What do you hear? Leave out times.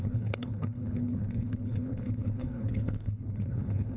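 Steady low rumble of wind and rolling noise picked up by a handlebar-mounted action camera on a cyclocross bike moving at race speed, with scattered sharp clicks and knocks from the bike.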